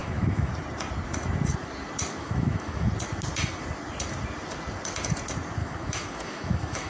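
Close handling noise of stiff embroidered organza fabric being turned over by hand: low, uneven rubbing rumbles with scattered sharp light clicks at irregular moments.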